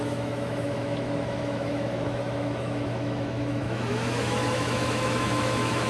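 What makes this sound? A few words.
computer fan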